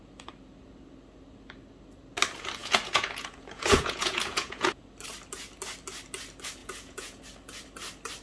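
Kitchen prep noise: a knife chopping on a cutting board in an even run of quick strokes, about four or five a second. It follows a stretch of busier scraping strokes with one heavy thump.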